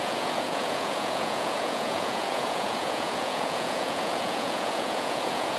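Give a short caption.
Fast-flowing Himalayan river water rushing steadily, a constant even noise with no breaks.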